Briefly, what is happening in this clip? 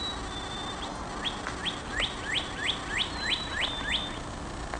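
Northern cardinal singing.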